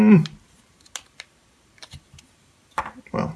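A man's short closed-mouth hum, falling off at its end, then light clicks and taps of small plastic camera and 3D-printed case parts being handled, with some rustling and knocking about two and a half seconds in.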